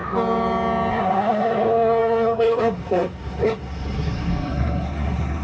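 Semi truck's multi-tone air horn: a quick blast, one long blast of about two and a half seconds, then two short toots. A truck engine rumbles steadily underneath as it passes.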